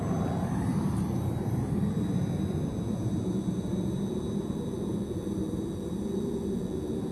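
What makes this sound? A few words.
rumble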